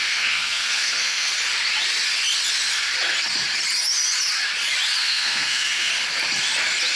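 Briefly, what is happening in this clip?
Radio-controlled 4WD short course trucks racing on a dirt track: a steady high whine and hiss of their electric motors and drivetrains, overlapping from several trucks, with occasional faint knocks from landings and bumps.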